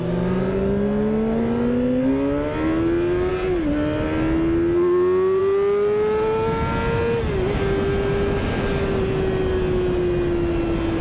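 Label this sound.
motorcycle engine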